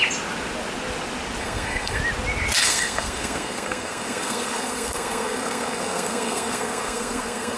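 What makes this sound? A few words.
bee swarm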